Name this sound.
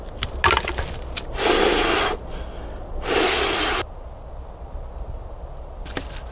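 stick, sigh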